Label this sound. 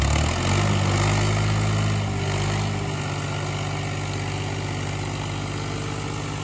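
tractor engine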